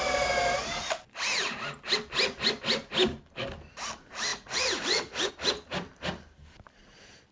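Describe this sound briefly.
Cordless drill/driver driving screws into wood: the motor whines in long runs, its pitch sagging and recovering under load.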